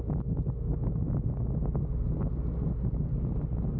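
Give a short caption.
Wind rush and buffeting on the microphone of a moving motor scooter, with the Yamaha Aerox 155's single-cylinder engine running at a steady speed underneath.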